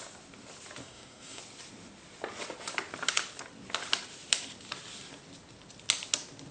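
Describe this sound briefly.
Kraft paper being folded and creased by hand.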